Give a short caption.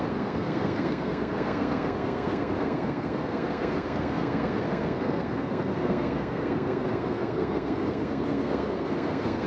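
Motorcycle riding at a steady cruising speed: even engine and road noise mixed with wind, unchanging throughout.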